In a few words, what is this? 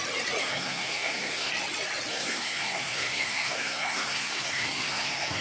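fountain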